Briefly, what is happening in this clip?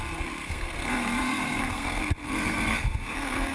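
Dirt bike engine revving up and down again and again as the bike is ridden hard over rough trail. A few sharp knocks and rattles come from the bike hitting bumps.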